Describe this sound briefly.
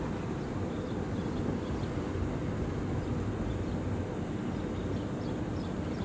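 Steady hum of stopped Kintetsu electric trains standing at the station platform, their onboard equipment running.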